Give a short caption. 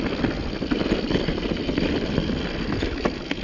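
Mountain bike riding over a dirt singletrack: a continuous rumble of tyre and wind noise with frequent short clatters and rattles from the bike over bumps.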